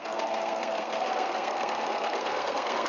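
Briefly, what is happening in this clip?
Singer Brilliance 6180 sewing machine stitching a test seam at steady speed.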